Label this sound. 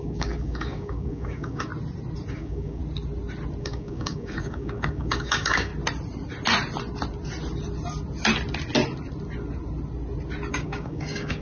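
milk frother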